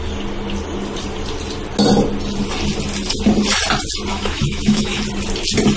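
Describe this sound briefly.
Hand mixing wet wheat-flour batter in a stainless steel bowl, with irregular knocks and scrapes of the bowl against the counter.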